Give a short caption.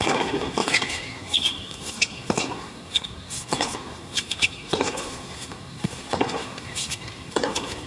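Tennis rally on a hard court.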